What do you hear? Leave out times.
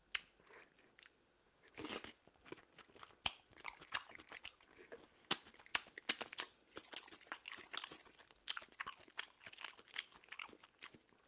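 Close-miked eating sounds of a man eating duck meat in slimy ogbono and okra soup with his fingers: a continuous run of wet chewing, lip smacks and short clicks.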